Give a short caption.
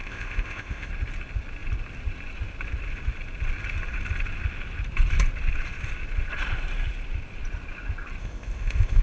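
Whyte 801 hardtail mountain bike ridden over a rough dirt path: tyres rolling over the ground and the bike rattling under a shifting low rumble, with sharp knocks over bumps.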